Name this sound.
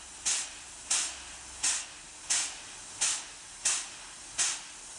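steam locomotive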